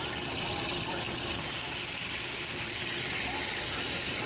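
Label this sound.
frying pan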